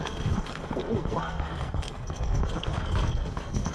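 Footsteps on snow-covered lake ice, about two steps a second, as a person walks across the ice.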